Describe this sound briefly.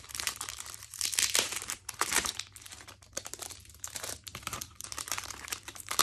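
Clear plastic wrapping and cardboard crinkling and rustling as a packet of album inclusions is unwrapped by hand.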